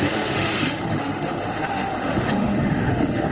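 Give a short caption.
Scuba diver's exhaled bubbles heard underwater through the camera housing.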